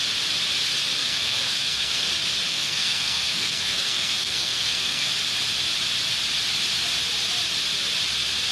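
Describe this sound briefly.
Massed calling of a huge flock of southern martins, parrots and parakeets swirling to roost, blending into one dense, steady, high-pitched din in which no single call stands out.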